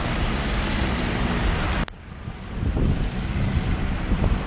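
Wind rushing over the microphone of a cyclist's camera while riding on a rain-wet road, mixed with wet-road hiss and traffic. A sharp click about two seconds in; the noise then dips for about a second before building again.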